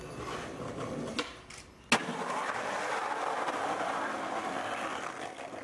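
Skateboard wheels rolling over rough stone paving, with a sharp clack of the board about two seconds in and a smaller click shortly before it. The rolling noise fades out near the end.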